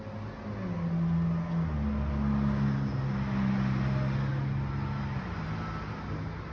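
A motor vehicle engine running close by, its low hum stepping up and down in pitch. It swells about a second in and eases off after about five seconds.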